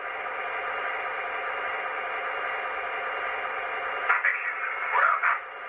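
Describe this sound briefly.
Sound-equipped MTH S-scale C&O diesel model's speaker playing a steady idling engine under a hiss of radio static.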